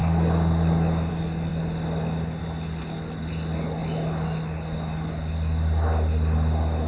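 Propeller-driven airliner flying overhead: a steady low drone that swells about half a second in and again near the end, then cuts off suddenly.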